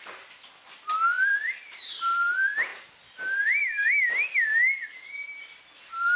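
Someone whistling: four phrases of slow upward glides, the third a wavering warble, with scattered light clicks and knocks in between.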